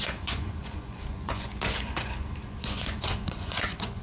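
Tarot cards being dealt and laid down on a tabletop: a series of sharp, irregular card snaps and taps, about eight in four seconds.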